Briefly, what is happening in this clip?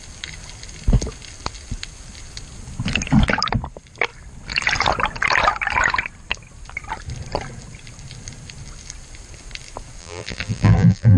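Water gurgling and rushing over an underwater camera in bursts.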